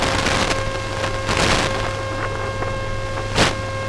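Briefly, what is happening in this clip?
Wind rushing over the RC airship's onboard microphone above a steady motor and propeller hum.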